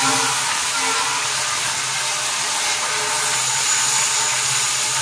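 Steady hum of a WDP4D diesel locomotive hauling the train, heard from an open coach door, under a constant rush of wheel and wind noise from the moving train.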